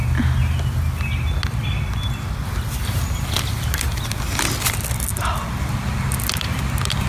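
Scattered light clicks and crinkles from a Skittles wrapper being handled and candies tipped out over a plastic bottle of foaming cola, with a cluster of ticks near the end. A steady low rumble of wind on the microphone runs underneath.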